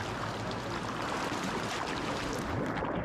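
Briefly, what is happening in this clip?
Paddle strokes splashing in the water and water sloshing around a homemade foam kayak as it is paddled along, with a run of short splashes throughout.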